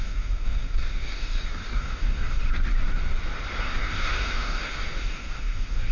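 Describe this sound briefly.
Wind buffeting the microphone as a low, steady rumble, over small waves breaking and washing up the sand.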